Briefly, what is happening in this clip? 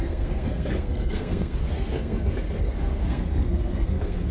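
Freight train of open-top gondola wagons rolling slowly past close by: a steady rumble of wheels on rail, with occasional clacks as wheelsets cross rail joints.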